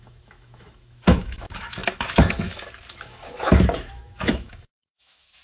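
A swung desk lamp crashing down, with sounds of something breaking: four loud hits over about three seconds, starting about a second in, with rattling and clinking between them.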